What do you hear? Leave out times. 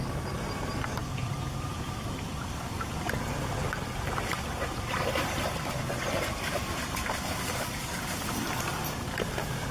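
A distant siren wailing, one tone rising and falling slowly, over a steady background hiss with occasional faint clicks.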